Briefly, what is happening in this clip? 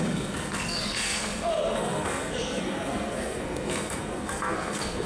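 Table tennis rallies: sharp clicks of the ball on the paddles and its bounces on the table, echoing in a large gym hall, with voices in the background.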